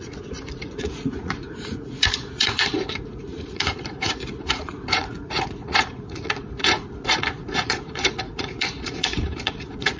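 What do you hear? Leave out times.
Socket ratchet clicking in quick runs as it drives 10 mm bolts into the transmission case, with scrapes and taps of bolts being started by hand.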